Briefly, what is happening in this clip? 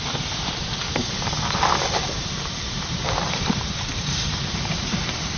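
Steady hiss and low rumble of a hot grill, with a few light clicks and knocks.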